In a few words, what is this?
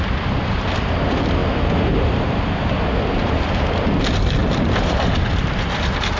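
plastic bag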